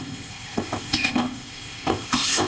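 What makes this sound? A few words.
spatula stirring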